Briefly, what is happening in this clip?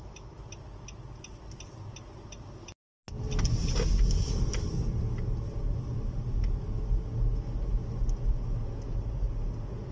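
Car cabin noise while driving.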